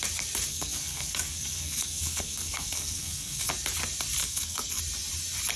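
Scattered light clicks and taps of oracle cards being shuffled and handled on a table, at irregular intervals over a steady low hum and hiss.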